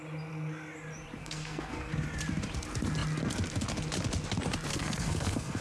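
A horse's hooves clopping on the ground, starting about one and a half seconds in and getting louder.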